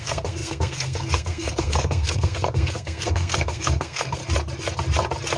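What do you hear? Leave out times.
A hand mixing thick, wet pholourie batter in a stainless steel bowl: a steady, quick run of rubbing strokes against the bowl as the batter is worked soft.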